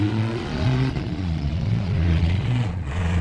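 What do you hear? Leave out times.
Demolition derby pickup truck engines revving, their pitch rising and falling again and again.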